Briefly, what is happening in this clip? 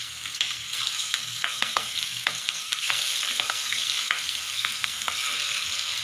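Salt-and-turmeric-rubbed fish steaks sizzling in hot oil in a frying pan as the pieces are laid in, with many small crackling pops.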